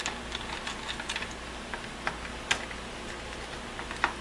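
Light, irregular clicks and taps of a small hobby screwdriver working screws out of a Syma X8C quadcopter's plastic shell, with the shell being handled. The clicks come closer together near the end.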